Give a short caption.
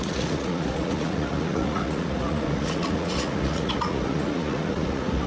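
A few light clicks and crinkles as a small brass alcohol burner is unwrapped from its plastic and handled, over a steady background hum.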